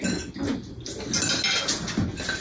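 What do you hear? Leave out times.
Cutlery clinking and scraping on dinner plates during a meal, in short irregular clicks.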